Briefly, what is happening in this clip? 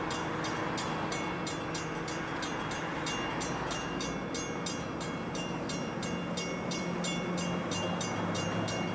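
Passenger train of stainless-steel streamlined coaches rolling past close by: a steady loud rush of steel wheels on rail, with a fast, regular clicking throughout.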